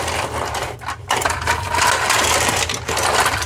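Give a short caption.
Broken plastic toy-car pieces clattering and rattling on a plywood floor as they are handled and dropped, in irregular bursts of clicks, with a steady low hum underneath.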